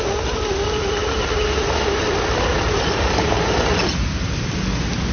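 Electric motor and gear drivetrain of a 1/10-scale Axial SCX10 III RC crawler whining, its pitch wandering up and down with the throttle as it crawls. The whine stops abruptly about four seconds in, leaving a low steady hum.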